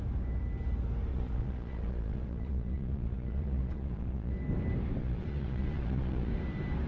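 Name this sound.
reversing alarm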